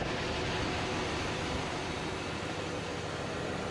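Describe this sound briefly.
2003 Dodge Ram 1500's 5.7-litre Hemi V8 running steadily just after being started, heard up close under the hood with the engine cooling fan and serpentine belt spinning.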